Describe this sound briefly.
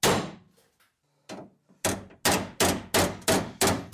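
Steel hammer blows ringing on a chisel and on the sheet-steel rear panel of a classic Lancia coupe, worked while a chain pull holds the panel under tension so it won't spring back.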